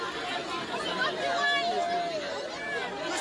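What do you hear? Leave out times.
A crowd of people talking over one another outdoors, many voices at once with no single clear speaker.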